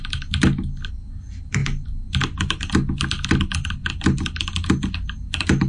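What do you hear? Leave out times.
Typing sound test on a custom 60% mechanical keyboard: a Quarkeys Z60 Evolve with an aluminium case, lubed Durock L7 linear switches on an FR4 plate with thin PE foam, and Akko PBT cherry-profile keycaps.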